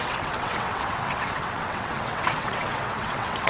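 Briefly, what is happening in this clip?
Single-blade paddle strokes splashing beside a C1 slalom canoe over a steady rush of river water.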